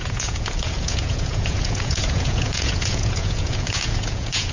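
Wood campfire crackling: irregular sharp pops and snaps from the burning logs over a steady low rumble, with a few louder pops a little before the midpoint and near the end.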